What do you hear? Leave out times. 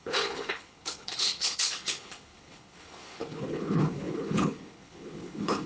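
Bench vise being handled: a run of sharp metallic clinks.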